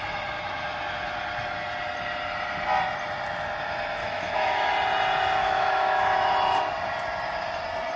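Model diesel locomotive's onboard sound system blowing its horn: a short toot about three seconds in, then a longer held blast of several tones for about two seconds, over the locomotive's steady running sound.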